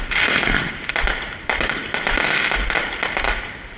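Fireworks going off: a rapid, irregular run of sharp bangs and pops over crackling. The bangs come thickest in the middle and thin out near the end.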